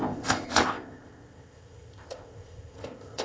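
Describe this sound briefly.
Compressed-air blow gun fired in short bursts.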